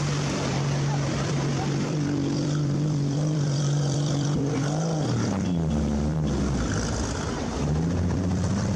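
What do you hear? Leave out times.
Open 4x4 off-roader's engine running under load as it drives through a shallow river, with water splashing and spraying.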